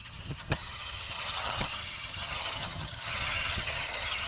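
WPL D12 RC kei truck driving flat out on asphalt, its small electric motor and geartrain whirring with tyre noise. The whir grows louder as the truck comes closer, with a couple of short clicks early in the run.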